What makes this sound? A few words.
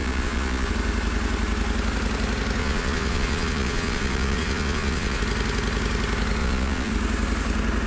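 motorcycle engine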